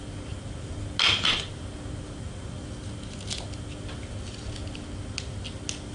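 Two quick scraping rustles about a second in, then a few faint clicks and rustles: a hot glue gun and a rolled cardstock flower being handled during gluing.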